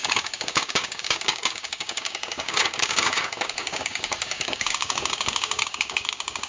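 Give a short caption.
Dense, rapid crackling and rattling of plastic as a toy action figure is pulled from its clear plastic bag and handled.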